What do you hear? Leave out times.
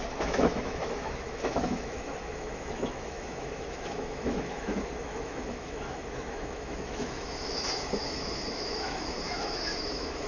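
Sprinter diesel railcar running, heard from inside the passenger carriage: a steady rumble and rattle of the moving car.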